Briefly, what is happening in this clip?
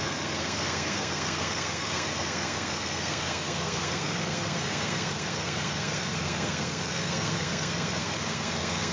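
1975 Plymouth Valiant engine, freshly fitted with an Edelbrock carburetor and other new performance parts, running at a steady idle in its first run with them.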